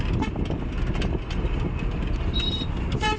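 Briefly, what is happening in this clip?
Engine and road rumble of a moving bus heard from inside.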